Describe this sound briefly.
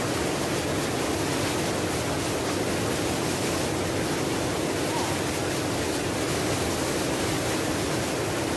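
Small waterfall cascading between boulders into a rocky pool: a steady, loud rush of falling and churning water.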